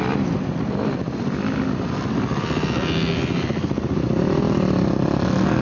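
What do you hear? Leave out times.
Several 250 cc dirt-track racing motorcycles running hard around the track, engine notes repeatedly rising and falling as the riders rev, shift and back off for the turns.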